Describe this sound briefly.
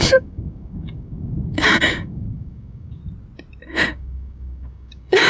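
A woman crying without words.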